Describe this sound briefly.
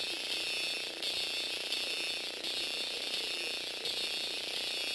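Small electric gearbox motor (Tamiya 4-speed crank-axle gearbox with FA-130 motor) running steadily with a high whine and gear whirr, swelling and fading in an even rhythm as it drives the legs of a Lego Technic walking robot.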